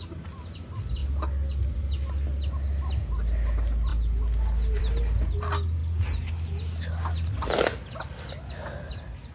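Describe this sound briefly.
Chickens clucking, with many short high chirps throughout.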